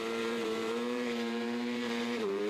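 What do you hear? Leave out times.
An Arctic Cat M1000 snowmobile's two-stroke engine runs hard under load in deep powder.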